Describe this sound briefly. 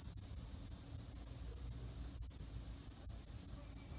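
A high-pitched insect trill.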